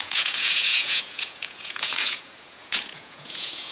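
Glossy paper catalogue pages being turned by hand: rustling in the first second, then a few light taps and crinkles as the page settles.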